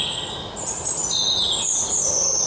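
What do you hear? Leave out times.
Outdoor ambience of small birds calling: high-pitched chirps and short trilled phrases, repeated throughout, over a faint steady background hiss.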